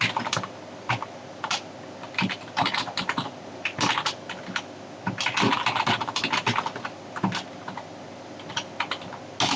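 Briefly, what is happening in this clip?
Typing on a computer keyboard: bursts of rapid keystrokes separated by short pauses.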